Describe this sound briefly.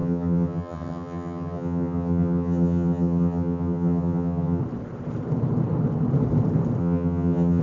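Road and engine noise of a car moving at road speed.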